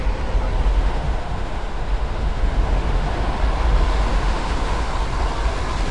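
Jump plane's engine and propeller drone with wind rushing through the open door, loud and steady, with heavy rumble on the microphone.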